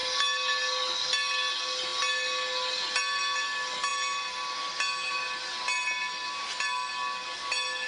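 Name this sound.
steam locomotive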